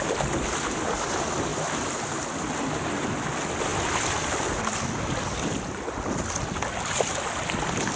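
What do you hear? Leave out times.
Sea water rushing and splashing along a surfski's hull as it is paddled through choppy open water, with heavy wind on the microphone.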